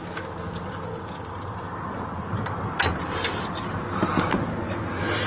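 Socket and breaker bar working on a truck's upper control arm bolt: one sharp metallic click about halfway through, then a few lighter ticks, over a low steady background hum.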